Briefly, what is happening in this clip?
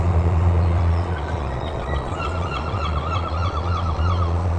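Low steady rumble of a diesel locomotive approaching from a distance.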